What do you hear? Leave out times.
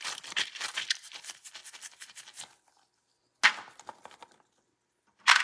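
Squishy mesh spider stress toy filled with water beads being handled and squeezed.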